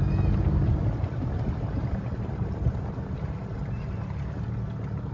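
Small boat's outboard motor running at low speed, a steady low hum that eases off a little about a second in.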